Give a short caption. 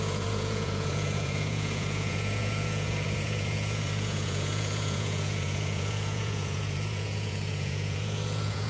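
Yanmar YM3110 tractor's diesel engine running steadily, a constant low drone with no change in speed.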